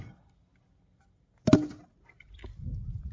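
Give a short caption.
Hands-on work with metal hardware and tools: scattered knocks, clinks and scraping.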